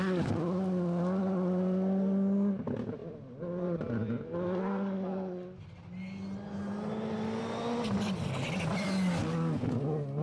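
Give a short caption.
Skoda Fabia R5 rally car's turbocharged four-cylinder engine held at high revs, flat out on a gravel stage. It is broken by several brief lifts and gear changes, with a hiss of gravel thrown from the tyres as the car slides through a bend.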